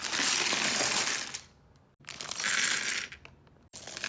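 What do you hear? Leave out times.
Small plastic LEGO pieces clattering onto a LEGO baseplate as they are poured out of a plastic bag, in three bursts of rattling.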